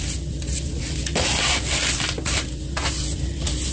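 Small hand broom sweeping a floor: repeated scraping, brushing strokes, the longest about a second in.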